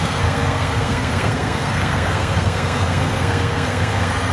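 Diesel engines of several crawler bulldozers working at once, a steady low drone, with the nearest dozer under load as it pushes dirt with its blade.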